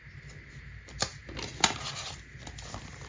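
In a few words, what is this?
wrapping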